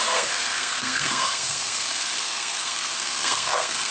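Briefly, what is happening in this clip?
Beef strips and broccoli sizzling steadily in a hot cast-iron pot while a spatula stirs and tosses them, with many sharp clicks and scrapes of the utensil against the iron.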